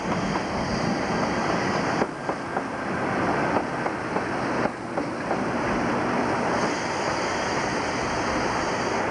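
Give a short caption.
A pair of British Rail Class 37 diesel locomotives, with English Electric V12 engines, running past while hauling a binliner train of waste containers: a steady, continuous sound of engines and rolling wheels.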